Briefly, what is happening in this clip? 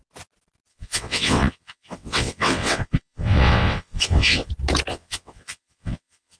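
Homemade three-roller pipe bender made of steel channel and bearing rollers, worked by hand: irregular metallic clicks, clanks and scraping as the round metal pipe is cranked through the rollers and the top roller is screwed down, with pauses between strokes.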